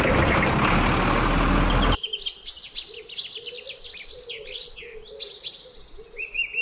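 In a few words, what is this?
dump truck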